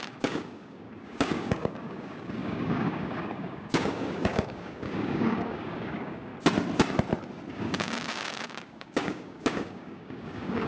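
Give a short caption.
Mad Ox Double Barrel 500-gram consumer firework cake firing shot after shot: a long string of sharp bangs, often two or three in quick succession, over a continuous rumble between them.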